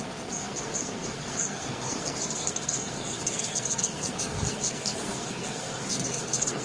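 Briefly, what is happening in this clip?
Insects chirping in high-pitched trills that come and go over a quiet outdoor background.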